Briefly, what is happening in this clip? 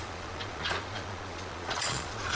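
Clicks and clunks of a manual sheet-metal pan brake (box and pan folder) as a fold is finished and the clamp bar worked: a few separate metal knocks.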